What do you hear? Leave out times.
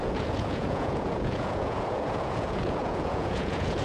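Wind buffeting the camera microphone: a loud, steady rush of noise that covers everything else.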